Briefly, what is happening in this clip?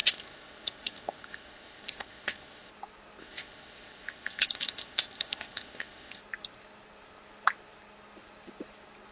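Close-miked ASMR eating of ice cream: an irregular run of wet mouth clicks and smacks, with sharper clicks scattered throughout.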